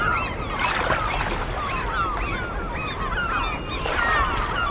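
A flock of birds calling faintly: many short, overlapping calls that glide up and down in pitch.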